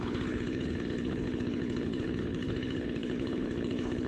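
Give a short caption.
Cold start of a cheap two-stroke chainsaw with its base gasket removed.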